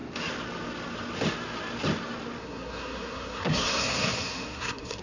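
Cordless electric screwdriver whirring as it backs out a Phillips-head screw from a truck door, with a few sharp clicks and knocks. The loudest knock comes about two-thirds of the way in.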